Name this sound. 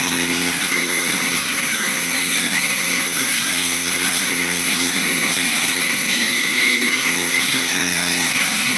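hair clipper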